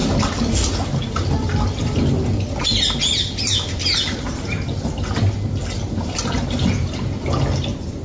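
Hands working in water in a large stainless steel bowl: irregular light splashing and dripping with small clicks, a little busier about two and a half seconds in.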